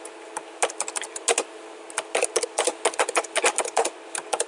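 Typing on a computer keyboard: an irregular run of key clicks, with a brief pause near two seconds in and then a quicker run of keystrokes.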